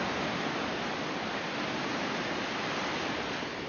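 Sea surf breaking and washing up a beach, an even rush of noise with no distinct wave crashes.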